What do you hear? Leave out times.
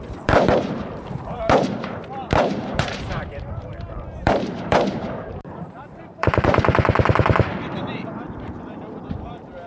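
Live small-arms fire: scattered single shots and short strings of shots throughout.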